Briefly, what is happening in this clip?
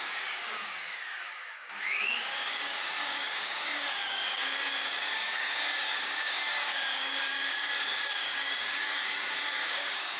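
Electric rotary car polisher running with a foam pad on car paintwork, a steady high whine.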